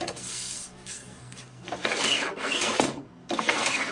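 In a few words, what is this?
spray can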